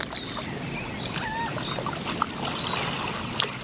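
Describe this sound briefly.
Birds calling.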